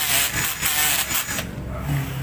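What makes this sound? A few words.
power drill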